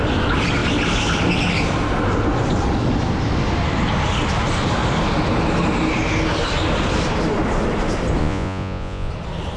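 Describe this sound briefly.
Electric rental go-kart driven at speed, heard onboard: steady loud running noise and rumble without a break, rising now and then into a higher hiss or squeal.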